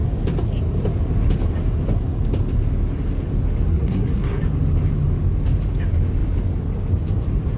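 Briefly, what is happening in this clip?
Steady low rumble of a U-Haul GMC box van driving on a snow-covered road, with engine and tyre noise heard from inside the cab and faint scattered ticks on top.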